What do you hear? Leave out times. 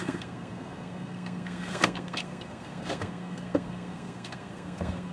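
Scattered sharp clicks and short rustles of small parts being handled on a workbench, over a steady low hum that swells and fades in slow, even pulses.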